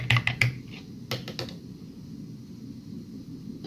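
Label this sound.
spoon stirring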